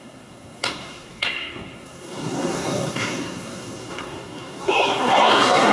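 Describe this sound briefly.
A snooker shot: the cue tip's sharp click on the cue ball.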